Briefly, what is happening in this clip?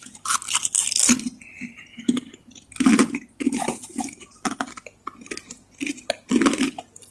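A person chewing crunchy black ghost chili pepper crisps: a run of irregular crunches with short pauses between them.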